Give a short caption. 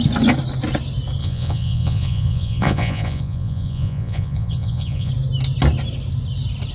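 Hands handling a trailer-hitch wiring harness and plastic trim in a car's cargo area.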